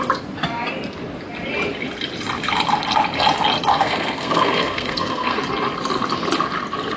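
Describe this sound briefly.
Cold tea poured in a thin stream into a glass mug, trickling and splashing as the mug fills.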